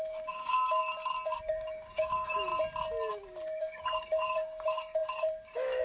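Neck bells on a herd of zebu cattle ringing steadily as the herd walks, each bell struck three or four times a second. A couple of short falling calls sound near the middle, and a deeper call near the end.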